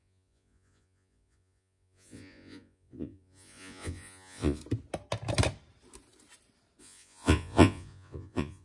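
The wooden case of an antique GPO telephone repeater bell being turned over and handled on a wooden bench: after a near-silent start, an irregular series of knocks, clicks and scrapes, with two loud knocks about seven and a half seconds in.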